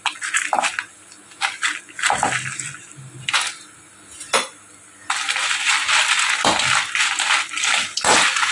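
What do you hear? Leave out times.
Dried red chillies being handled and roasted in a kadai with a little oil: a run of light clicks and crackles.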